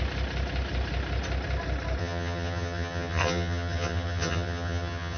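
Heavy diesel truck engine idling with an even low throb. A short squeak falls in pitch a little past halfway through.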